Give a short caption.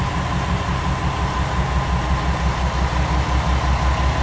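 JR West KiHa 120 diesel railcar engines idling with a steady low rumble.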